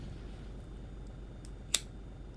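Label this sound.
room tone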